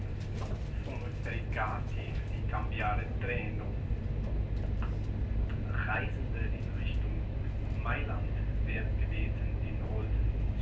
Ankunft Olten Ansage in der Eisenbahn
Ankunftsansage im Eisenbahnwagon, Olten, Durchsagen der Anschlussverbindungen und Weiterfahrt
10 June 2011, ~10:00